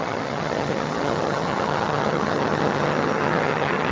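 Ocean surf rushing, an even wash of waves that swells slowly.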